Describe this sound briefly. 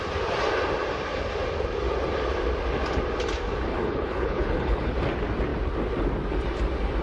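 Gulfstream G450's two Rolls-Royce Tay 611-8C turbofans at takeoff power on the takeoff roll.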